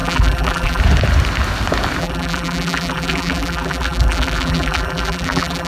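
Advancing lava flow crackling and popping over a steady hiss, with scattered sharp ticks and occasional low rumbles.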